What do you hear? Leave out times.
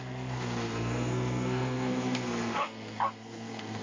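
Boxer puppy barking at a running lawn mower: about four short barks in two pairs, over the mower's steady hum.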